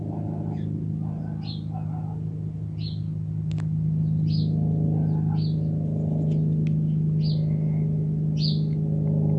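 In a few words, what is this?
bird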